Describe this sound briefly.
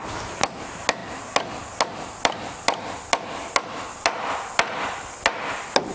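Hammer blows fastening a metal plate onto a wooden 2x4 roof truss joint.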